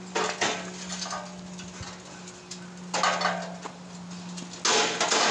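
Steel hay ring sections clanking against each other as they are fitted together: a few sharp metallic clanks that ring on, the two loudest about five seconds in.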